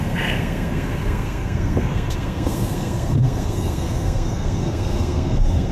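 Car cabin noise while driving on a wet road: a steady low rumble of engine and tyres with tyre hiss from the wet pavement, and one low thump about three seconds in.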